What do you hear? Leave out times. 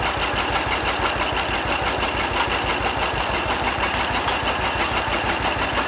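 1936 John Deere D tractor's two-cylinder engine running steadily with an even, fast beat, after more than 25 years without running.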